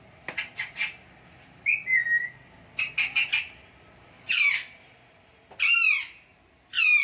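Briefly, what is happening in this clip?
Alexandrine parakeet calling.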